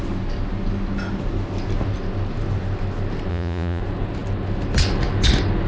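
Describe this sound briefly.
A steady low hum.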